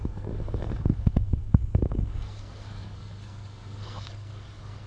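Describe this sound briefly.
Rustling and crackling of long plant leaves pushed about close to the microphone, over a heavy low wind-and-handling rumble.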